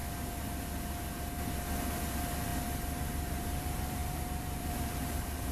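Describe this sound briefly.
Motorboat engine running steadily at towing speed, with a whine in its note over a steady rush of wind and water.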